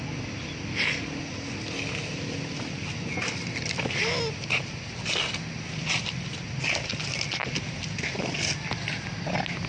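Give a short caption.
Outdoor ambience.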